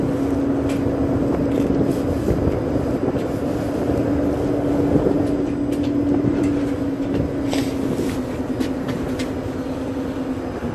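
Passenger ferry's engines running with a steady drone while it manoeuvres at the pier, with scattered light clicks and knocks; the drone weakens near the end.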